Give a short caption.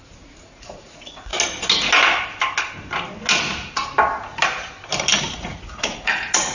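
Spark plug being screwed into a Peugeot 103 moped's cylinder head with a plug wrench: irregular metallic clicks and scrapes from the tool and plug.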